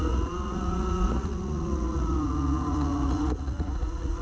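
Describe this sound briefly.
Rotax Max Evo Senior 125cc single-cylinder two-stroke kart engine under full throttle.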